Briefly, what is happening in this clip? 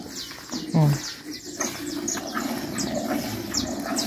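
Birds chirping over and over, in many short, high, falling chirps.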